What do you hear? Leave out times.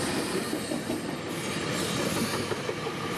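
A passenger train running close by, with a continuous rumble of wheels on rail.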